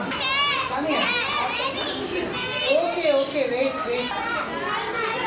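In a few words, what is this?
children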